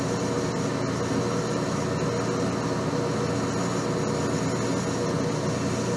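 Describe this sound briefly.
Metal lathe running steadily, its motor and gearing giving an even hum, while a cutoff tool is fed into the turning shaft to cut a relief groove 75 thousandths deep.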